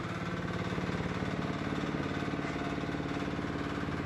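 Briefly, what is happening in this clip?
Yanmar diesel engine running steadily while powering a mortar mixer, its pitch shifting slightly a few times.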